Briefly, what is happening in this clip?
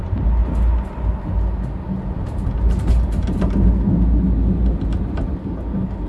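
Narrow-gauge electric train heard from inside the driver's cab while running: a steady rumble of wheels on rail that swells and eases, under a motor hum of a few steady tones.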